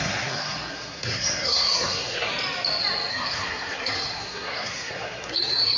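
Basketball bouncing on a hardwood gym floor as it is dribbled, with short high sneaker squeaks and players' voices echoing in the hall.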